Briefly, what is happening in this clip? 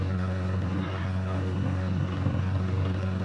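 Scania R500 V8 diesel engine running steadily and loudly through an open exhaust pipe while a reversing alarm beeps.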